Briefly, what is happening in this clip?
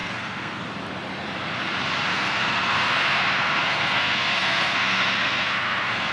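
Claas Lexion 750 combine harvester working in wheat: a steady heavy machine drone.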